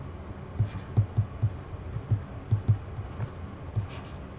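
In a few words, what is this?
stylus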